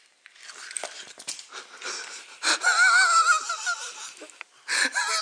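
A person's high-pitched, wheezing vocal sound with a fast-wobbling pitch, starting about halfway in and coming again near the end, after a few seconds of soft rustling and small ticks.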